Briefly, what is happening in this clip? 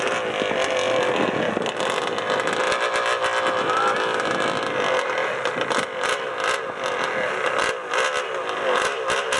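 Yamaha Banshee quad's two-stroke twin and a Corvette's V8 idling and being blipped on the drag-strip start line, with sharp crackles.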